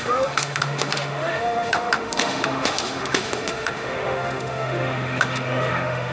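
Scattered sharp pops of paintball markers firing, irregular and about a dozen in all, over distant voices and a steady low hum.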